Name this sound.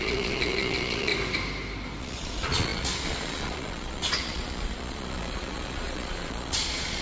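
paper machine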